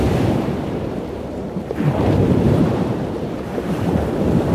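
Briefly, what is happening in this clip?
Ocean surf washing steadily.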